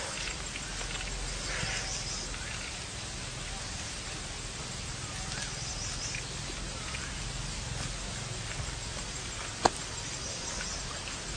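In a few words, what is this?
outdoor ambience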